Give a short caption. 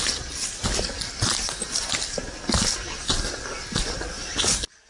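Footsteps of people walking on a dirt forest trail covered in dry leaves.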